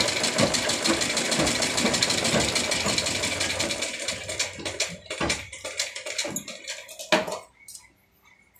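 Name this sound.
sewing machine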